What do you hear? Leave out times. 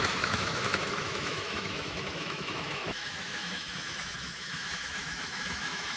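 Mainline Railways OO-gauge Dean Goods 0-6-0 model locomotive running on track with a train of freight wagons.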